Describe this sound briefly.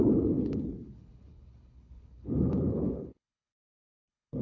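Lung sounds heard through a stethoscope on the back: repeated soft rushes of breath noise, in and out.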